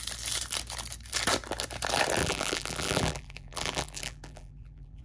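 Foil wrapper of a Topps Chrome trading-card pack being torn open and crinkled by hand: a run of sharp crackles, loudest in the middle, that stops about four and a half seconds in.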